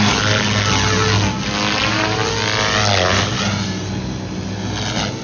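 XLPower Protos 380 electric RC helicopter flying aerobatics: its rotor and motor sound throbs and shifts in pitch as it swoops about. There is a loud swish about two and a half seconds in as it passes close.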